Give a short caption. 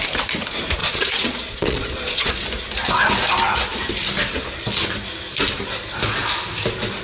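Irregular knocks, scuffs and footsteps of people moving about, with a few sharp clicks.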